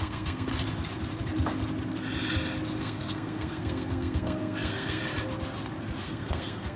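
Paper towel damp with nail polish remover rubbing over the slide of a Umarex Glock 19 BB pistol, faint and scratchy, with two light clicks. The towel is wiping excess base coat off the surface around the engravings.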